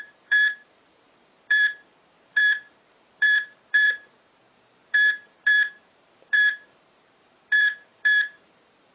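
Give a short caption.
Handheld electromagnetic field meter beeping as it picks up a mobile phone's emissions: short, high beeps, single and in pairs at uneven gaps.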